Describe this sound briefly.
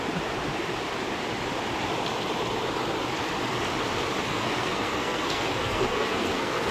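River water rushing steadily over rocks.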